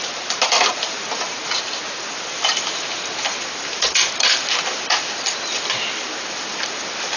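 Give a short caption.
Sharp little clicks and taps of small objects being handled, coming at uneven intervals, sometimes in quick pairs, with quiet gaps between.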